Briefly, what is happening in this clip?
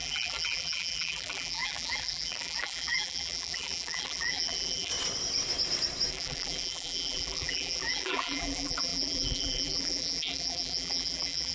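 Steady high chirring of crickets and other insects, with scattered knocks from aluminium cooking pots being handled.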